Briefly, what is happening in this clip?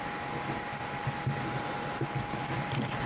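Kitchen knife slicing a Chicken McNugget lengthwise on a cutting board.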